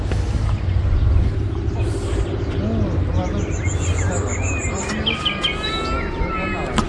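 Outdoor ambience: a steady low rumble with faint distant voices, and birds chirping in the second half. A single sharp click comes about six and a half seconds in.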